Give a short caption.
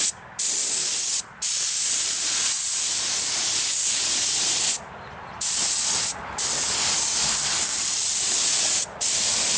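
Aerosol can of Eastwood Diamond Clear spraying clear coat onto a bare, stripped aluminum grill shell. A loud, steady hiss that stops and starts again abruptly about a dozen times.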